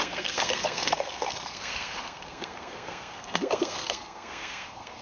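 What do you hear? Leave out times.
Water sloshing and splashing.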